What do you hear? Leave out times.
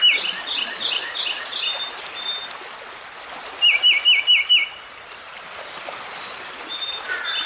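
Birds calling over a rushing of water that swells and fades. Short bursts of about five quick high notes.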